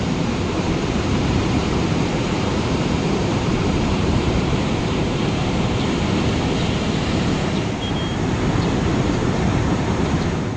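Swollen, muddy floodwater of a river in spate rushing past: a steady noise of fast-flowing water that fades out near the end.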